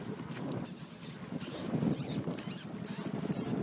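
Boat engine running with a steady low rumble, overlaid from about a second in by a string of short hissing bursts, roughly two a second.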